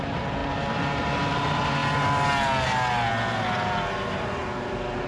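A high-performance speedboat making a fast pass, its engine note rising and then dropping in pitch as it goes by about two and a half seconds in. A low steady engine rumble runs underneath.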